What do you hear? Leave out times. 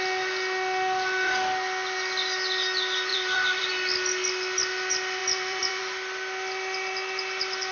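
Router in a router table running at a steady whine while a Doug fir arrow-shaft blank, spun by a cordless drill, is fed through a jig past the bit and cut round.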